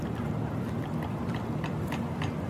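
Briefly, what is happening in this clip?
Feral pigeons being put up off a street, against a steady outdoor hubbub.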